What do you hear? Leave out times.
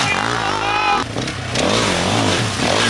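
Off-road enduro motorcycle engine revved hard in quick repeated surges, the pitch rising and falling as the throttle is worked on a steep climb.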